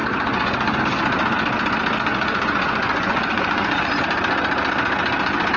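Steady engine sound running at an even, unchanging level.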